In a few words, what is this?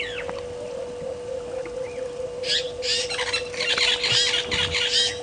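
elephant splashing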